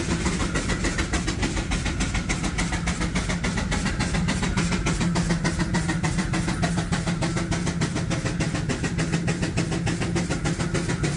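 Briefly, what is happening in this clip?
An engine running steadily, with a fast, even beat over a low steady hum.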